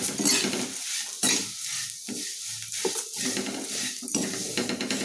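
A metal spatula stirring and scraping flattened rice (poha) as it fries in a little oil in a metal kadhai, with a light sizzle. The scraping comes in irregular strokes.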